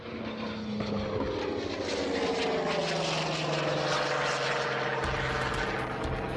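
Propeller aircraft engine passing close by, its pitch falling steadily as it goes past during an air strike. About five seconds in, a deep rumble of exploding bombs comes in under it.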